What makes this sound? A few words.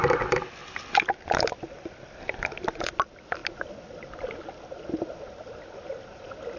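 water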